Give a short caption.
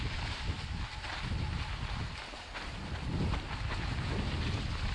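Wind buffeting the microphone over the steady noise of mountain bike tyres rolling on a dry, leaf-covered dirt trail.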